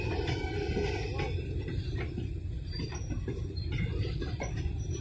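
Steady low rumble of a train moving slowly through the rail yard, with a few faint clicks over it.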